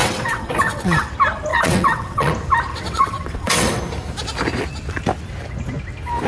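Farm animals calling in many short chirps, with three sharp snaps: one at the start, one about one and a half seconds in, and the loudest about three and a half seconds in.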